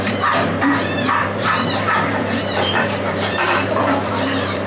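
A small animal cries repeatedly in short, high-pitched calls, each rising and then falling, about one every half second to second, over a faint steady hum.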